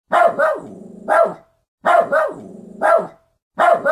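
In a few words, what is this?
dog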